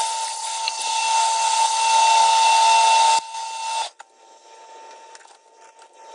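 Metal lathe boring out the centre of a spinning steel disc: a steady high whine over a hiss of cutting, which stops about three seconds in and dies away as the spindle runs down.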